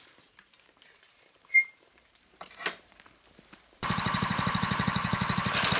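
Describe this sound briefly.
A few clicks and knocks.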